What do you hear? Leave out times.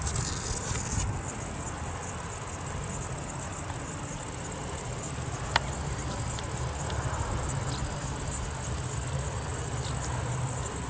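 A steady, high-pitched insect chorus with no breaks, over a low rumble, with a few sharp clicks here and there.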